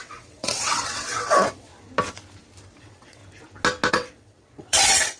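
Metal spatula scraping and stirring chopped white pumpkin in a metal kadai, in uneven strokes. There is a quick run of sharp, ringing clinks of the spatula on the pan about three and a half seconds in, and a loud scrape near the end.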